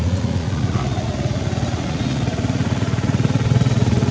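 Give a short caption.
Low, steady engine hum of passing motor traffic.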